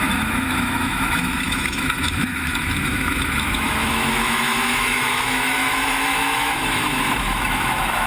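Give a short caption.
SK Modified race car's V8 engine heard through an in-car camera, its pitch rising and falling as the car accelerates down the straights and lifts for the corners, with wind and other cars around it.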